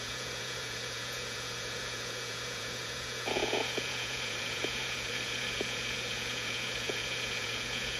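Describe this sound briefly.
Samsung SpinPoint F1 HD502IJ 7200 rpm hard drive spinning with a steady hum and hiss, and a few faint clicks of its heads seeking.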